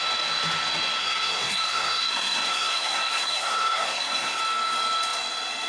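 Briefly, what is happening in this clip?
PIKO ICE 4 H0 model train's sound decoder playing the high-speed train's electric running sound through its small speaker.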